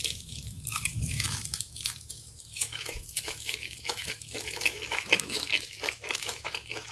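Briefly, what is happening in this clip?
Close-up crunching and chewing of crispy fried chicken.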